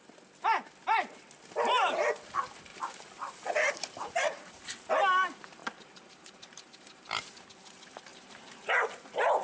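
Blue heelers and horses calling while the dogs drive the horses: a string of short, sharp yips and squeals, about a dozen in all, with a close cluster near the end.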